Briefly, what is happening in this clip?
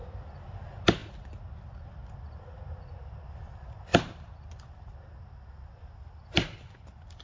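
Axe blows chopping into a large box elder log.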